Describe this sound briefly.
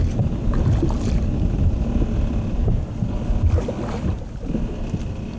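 Wind rumbling on the camera microphone over choppy water lapping against a fishing boat, with scattered small knocks.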